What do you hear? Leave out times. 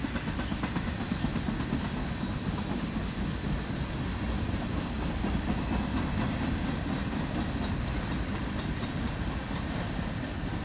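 Freight cars of a passing mixed freight train rolling by at close range.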